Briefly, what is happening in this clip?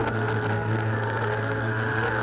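Kawasaki ZX-6R's inline-four racing engine heard on board at speed, holding high revs steadily.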